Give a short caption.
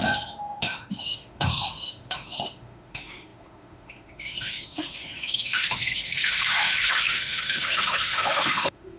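Stainless steel bowls and a wire mesh strainer clinking and knocking as they are handled.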